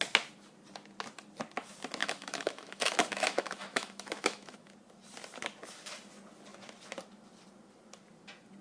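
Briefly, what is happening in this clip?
Inflated latex twisting balloons rubbing and squeaking against fingers and each other as a finished balloon sculpture is handled and adjusted.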